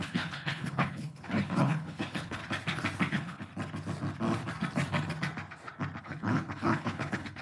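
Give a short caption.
A yellow Labrador Retriever and a German Shepherd puppy panting and making play noises as they tussle over a pillow.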